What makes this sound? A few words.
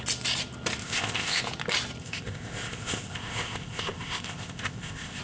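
paper towel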